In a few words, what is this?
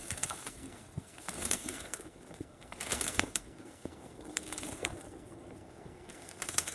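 oars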